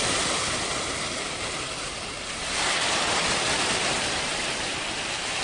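A loud rushing noise, steady and with no pitch, like a whoosh or rushing water. It swells at the start and again about two and a half seconds in.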